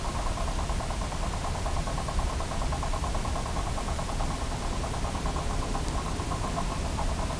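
Electric motor and propeller of a battery-powered FPV aircraft running at a steady mid throttle in flight, a constant buzzing drone over rushing wind noise.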